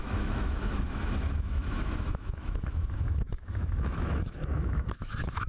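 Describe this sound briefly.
Loud, steady rush of wind and the jump plane's engines and propellers at the open door in flight, buffeting the microphone.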